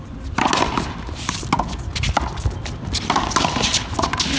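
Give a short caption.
Outdoor racquetball rally.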